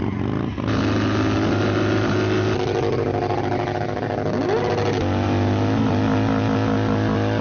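Motorcycle engines revving during burnouts, with a sharp rise in revs about four and a half seconds in.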